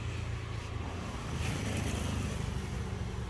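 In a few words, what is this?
vehicle engine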